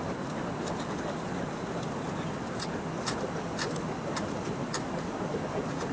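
Hand screwdriver turning a fastener into a steel frame bracket: faint, sharp clicks, about two a second, that start about three seconds in and stop a second or two before the end, over a low steady shop hum.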